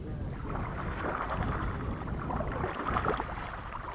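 Kayak paddle strokes splashing in the water about once a second, under a steady rumble of wind on the microphone.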